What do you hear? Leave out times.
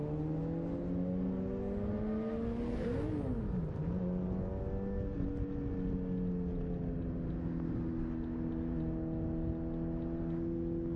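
Suzuki Hayabusa's inline-four engine under way.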